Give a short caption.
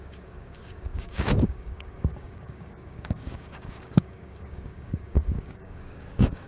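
Handling noise close to the microphone: a few sharp knocks and clicks.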